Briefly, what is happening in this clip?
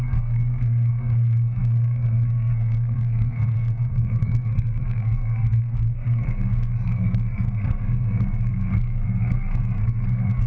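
Steady low drone of a bicycle's rear tyre rolling along a concrete footpath, picked up by a camera mounted behind the rear wheel, with a few faint clicks and knocks over the path.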